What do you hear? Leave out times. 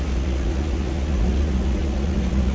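Steady low mechanical hum.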